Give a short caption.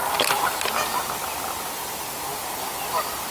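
Canada geese honking, agitated by a mute swan.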